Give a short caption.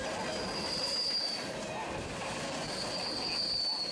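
Empty centerbeam flatcars and boxcars of a freight train rolling past close by: a steady, loud rumble and rattle of steel wheels on the rails.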